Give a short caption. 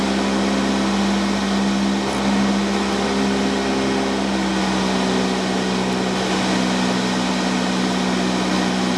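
Cessna 172's piston engine and propeller drone heard from inside the cabin in flight: a loud, steady hum with a strong low tone and a rush of air noise.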